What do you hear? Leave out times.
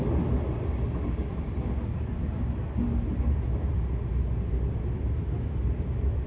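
Steady running noise of a passenger express train at speed, heard from inside a coach at its doorway: a continuous low rumble of wheels on the rails.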